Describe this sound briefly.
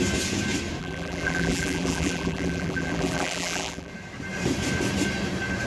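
Empty coal gondolas of a Union Pacific freight train rolling past close by: a steady rumble and rattle.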